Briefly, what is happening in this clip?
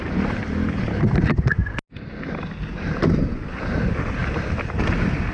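Enduro mountain bike rolling fast down a dirt forest trail.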